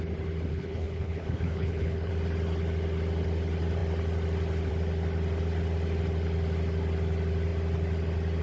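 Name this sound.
boat engine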